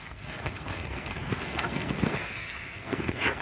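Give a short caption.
Sleeping-mat pump sack being opened and filled with air: faint rustling and crinkling of its waterproof fabric.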